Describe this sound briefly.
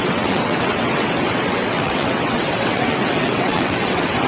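Swollen, muddy mountain stream in flood after heavy rain, its fast water rushing over and around boulders in a steady, unbroken rush.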